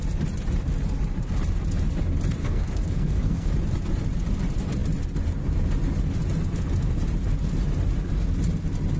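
Steady low rumble inside a car's cabin while it drives on a dirt road in strong wind: engine, tyres and wind buffeting the car blend together.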